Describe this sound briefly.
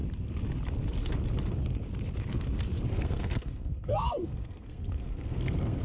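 Mountain bike riding fast down a dirt forest trail: heavy wind buffeting on the camera microphone over the rumble of the tyres, with scattered clicks and rattles from the bike.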